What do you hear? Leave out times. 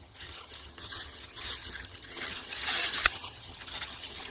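Footsteps shuffling and crunching through dry fallen leaves as two people walk, in uneven swells.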